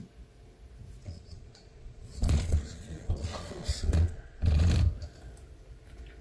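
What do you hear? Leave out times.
Handling noises.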